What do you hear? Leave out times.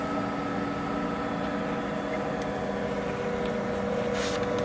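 Pool pump motor running with a steady hum made of several fixed tones, the filtration system circulating water.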